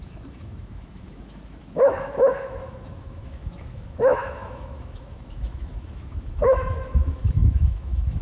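Black goldendoodle barking: two quick barks about two seconds in, then two single barks a couple of seconds apart.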